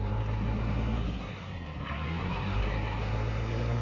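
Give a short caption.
JCB Xpert backhoe loader's diesel engine running steadily.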